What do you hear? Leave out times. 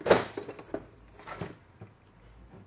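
Steel clutch drum and clutch plates of a 48RE automatic transmission clanking against each other and onto a steel workbench as the third-gear clutch pack is taken apart. Several sharp metallic knocks with a short ring.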